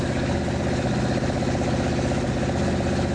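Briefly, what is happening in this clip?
Freshly rebuilt marine Oldsmobile 455 V8 running during its camshaft break-in, held at a fast idle.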